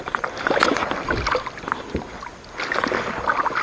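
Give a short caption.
Lake water splashing and gurgling around a collapsible water pouch as it is dipped in to fill, with scattered small knocks and clicks against the kayak.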